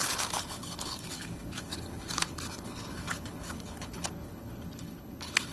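Folded paper pinwheel and curled paper straws rustling and crinkling as hands work them, with a few light clicks spaced through.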